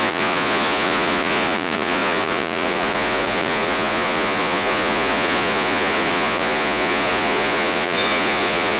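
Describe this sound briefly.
Automatic carton folder-gluer running: a steady, even rushing machine noise from its belts, rollers and feeder.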